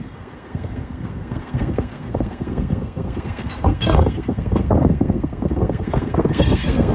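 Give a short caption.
Double-deck electric suburban train rolling slowly over the station's tracks and points, its wheels clattering and thudding unevenly on the rail joints.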